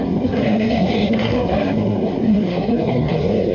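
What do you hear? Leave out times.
LiuGong excavator's diesel engine and hydraulics working under load, the pitch rising and falling as the arm and bucket move. Scattered cracks and crunches of pine brush and roots breaking as the bucket and thumb tear into the brush and pull a stump.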